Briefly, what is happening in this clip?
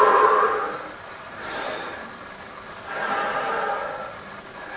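A person breathing slowly and deeply in and out, about two full breaths.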